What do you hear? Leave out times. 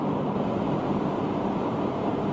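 E5 series Shinkansen train moving along the platform track.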